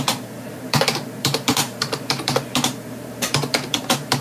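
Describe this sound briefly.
Typing on a computer keyboard.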